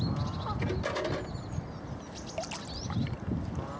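Wind buffeting the microphone in uneven gusts, with small birds chirping and calling over it. A short rattle of clicks about a second in.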